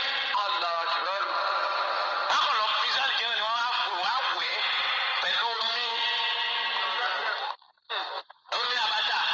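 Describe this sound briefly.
A voice talking steadily, with a thin, radio-like sound.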